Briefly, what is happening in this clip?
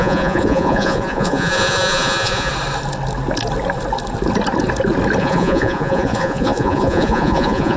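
Scuba diver breathing through a regulator underwater.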